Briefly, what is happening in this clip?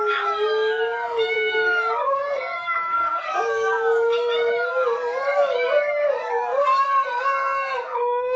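A mother husky and her puppies howling together, several wavering howls overlapping.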